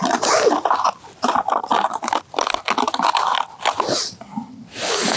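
Packed snow and ice crunching and scraping as a winter pike tip-up is worked back into an ice hole: irregular crunches, then a longer swish near the end.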